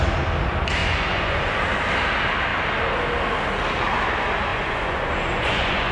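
Steady ice-arena background noise during play, an even hiss with no clear single sound standing out.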